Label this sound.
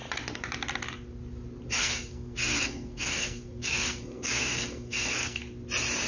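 spray can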